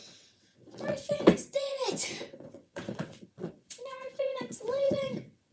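A child's voice calling out in short wordless bursts, its pitch rising and falling, in two stretches with a brief pause between them.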